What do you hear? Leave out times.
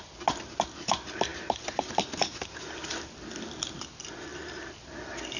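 Hatchet chopping a wooden spoon blank on a rock.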